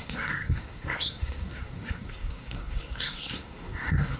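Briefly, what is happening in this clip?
A few faint, short animal calls over light rustling.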